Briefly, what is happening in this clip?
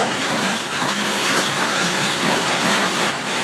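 Hail and heavy rain coming down on grass, pavement and parked cars. It makes a loud, steady hiss of rain, scattered with many sharp clicks and knocks of hailstones striking.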